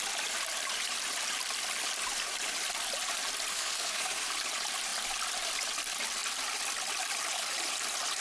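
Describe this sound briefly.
A small stream flowing steadily, with an even splashing and trickling of water that does not change.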